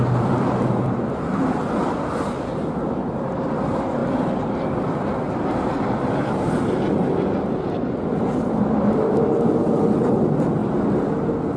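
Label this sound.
wind noise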